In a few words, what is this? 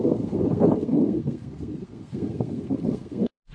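wind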